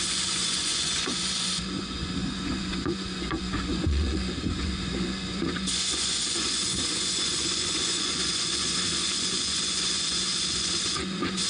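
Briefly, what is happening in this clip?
Blast gun in a sandblasting cabinet spraying abrasive at a small brass clock winder.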